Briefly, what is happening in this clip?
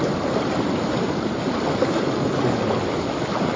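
Choppy lake water sloshing and lapping close by, a steady unbroken wash of water noise.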